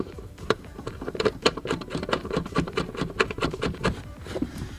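Socket ratchet clicking in quick, irregular runs as a 14 mm bolt is driven into the vehicle body at the cargo tray frame's front mounting point, with a sharper click near the end.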